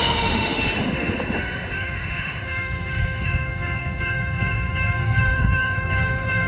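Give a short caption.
Railroad crossing bell ringing steadily while a passing Amtrak San Joaquin passenger train sounds its multi-note horn.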